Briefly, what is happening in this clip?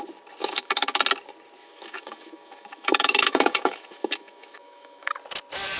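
Intermittent scraping, rubbing and knocking from hand work: a wood block pushed into a wall opening and a porcelain wall-mounted sink handled against the wall.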